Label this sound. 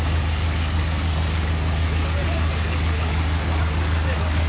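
boat engine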